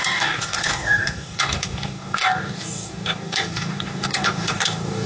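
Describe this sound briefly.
A rooster crowing a few times.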